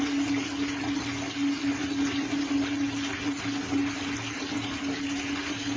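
Tap water pouring in a steady stream from a pipe into a plastic basin, with a steady hum underneath that stops shortly before the end.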